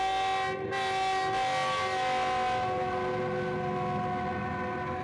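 Pakistan Railways diesel locomotive's air horn held in a long, loud multi-note blast, with a brief break about a second in, fading out near the end as the locomotive passes close by. Beneath it, the rumble of the passing train.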